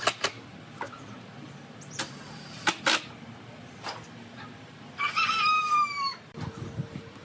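A rooster crows once, a long call that falls in pitch at its end, about four and a half seconds in. It is the loudest sound, preceded by a few sharp knocks and clicks and followed by a steady faint hum.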